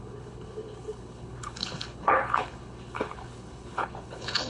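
Wet mouth sounds of a taster working a sip of wine around the mouth: a handful of short smacks and slurps, the loudest a little past two seconds in.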